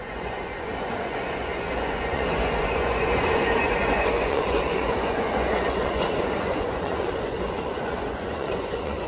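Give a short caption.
New York City Subway train with R68 cars running on the tracks, its wheels clattering on the rails.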